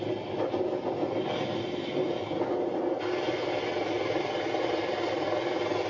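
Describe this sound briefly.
Steady mechanical drone, like an engine running, with no clear rhythm.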